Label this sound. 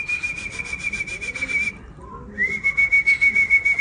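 whistle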